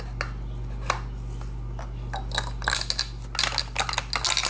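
Mossberg 500 pump-action shotgun and its shells being handled during loading: scattered sharp clicks and metallic clatters, coming thicker in the last two seconds, over a steady low hum.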